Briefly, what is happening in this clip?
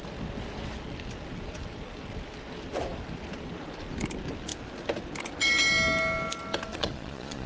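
Wind rushing over the microphone and tyre and road noise from a bicycle riding uphill.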